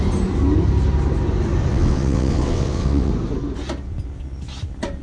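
A motor vehicle running. Its sound fades away about four seconds in, leaving a few sharp clicks.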